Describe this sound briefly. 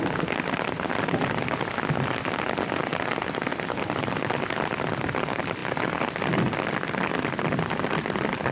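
Heavy rain falling steadily on a paved street and puddles: a dense, even patter of countless drops.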